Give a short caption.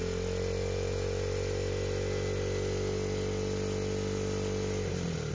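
Motorcycle engine idling.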